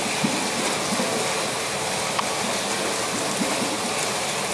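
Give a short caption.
Steady sound of running water from an aviary stream or pool.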